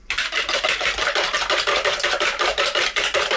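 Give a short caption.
Eggs being cracked against the rim of a bowl, scattered sharp taps and shell cracks.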